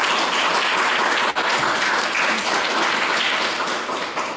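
An audience applauding, a steady patter of many hands clapping that dies away near the end.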